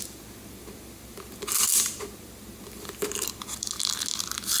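Small plastic slime container being handled and its lid pulled off, with a sharp crackle of plastic a little under two seconds in, followed by scattered small clicks and rustles of the plastic being handled.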